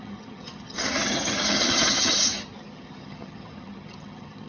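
A burst of steady hiss starting about half a second in, lasting about a second and a half, then stopping abruptly, over faint room tone.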